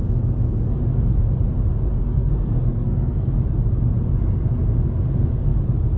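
Steady in-cabin drone of a 2019 Volkswagen Polo with a 1.0-litre turbocharged three-cylinder engine driving at an even speed: a low engine hum under tyre and road noise.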